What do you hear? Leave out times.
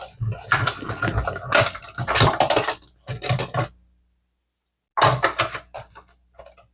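Hand crank of a Stampin' Up! Mini Cut & Emboss machine being turned, with irregular clicking and knocking as the plastic cutting plates and metal die pass through to cut out a stamped image.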